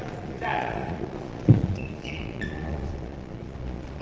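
Court shoes squeaking briefly on a badminton court mat between rallies, with one sharp knock a little before halfway that is the loudest sound.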